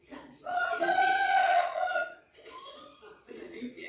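A rooster crowing once, one long call lasting about a second and a half, starting just under a second in.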